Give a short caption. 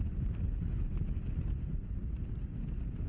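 Steady wind roar buffeting the microphone of a camera on a Honda CB500X motorcycle being ridden at road speed, with the bike's running noise underneath.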